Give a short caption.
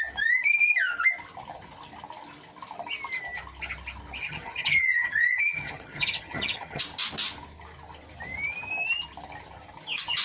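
White-rumped shama calling.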